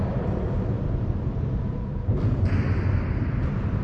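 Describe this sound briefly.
Jai alai pelota hitting the walls and floor of the fronton.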